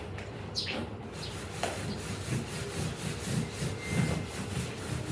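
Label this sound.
scrubbing cloth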